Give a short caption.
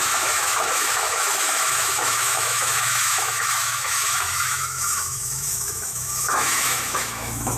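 Tomato purée and onion masala sizzling in hot ghee in a steel kadai while a steel ladle stirs and scrapes it, clinking sharply against the pan a few times. The sizzle eases off for a moment now and then as the wet purée is turned through.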